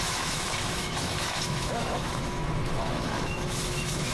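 Diesel railcar running with a steady low rumble, with a few light clicks and knocks over it.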